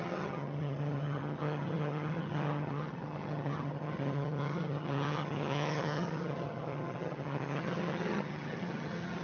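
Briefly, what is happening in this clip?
A pack of unlimited banger racing cars on a dirt oval, many engines revving at once, their pitches rising and falling as drivers accelerate and lift off.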